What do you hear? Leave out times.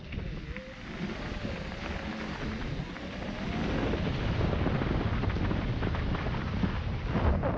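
Mountain bike rattling and knocking over a rough, rocky trail.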